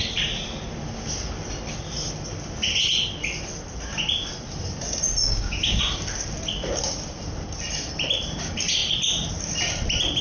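European goldfinches giving quick, high chirping calls and twitters, several birds at once in an irregular scatter.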